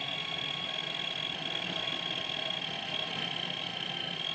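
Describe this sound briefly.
Small motor-driven lathe spinning a plastic disc in a drill chuck while a cutting tool shaves it: a steady high motor whine over a scraping hiss.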